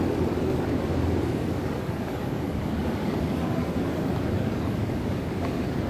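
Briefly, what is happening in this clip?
Steady city street noise: a loud, even rumble of traffic.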